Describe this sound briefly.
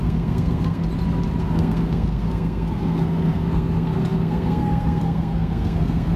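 Airbus A320 cabin noise heard from a window seat over the wing during the rollout after landing: a steady, loud rumble with a constant hum.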